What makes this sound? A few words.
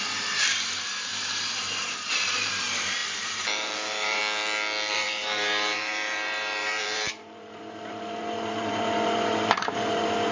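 table saw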